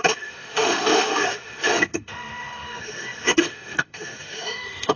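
A radio with poor reception: crackly, uneven bursts of sound that drop out briefly several times.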